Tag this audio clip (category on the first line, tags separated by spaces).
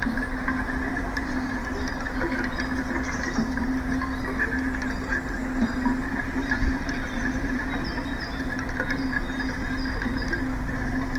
Soundscapes > Nature
phenological-recording natural-soundscape data-to-sound raspberry-pi artistic-intervention alice-holt-forest sound-installation field-recording soundscape nature weather-data modified-soundscape Dendrophone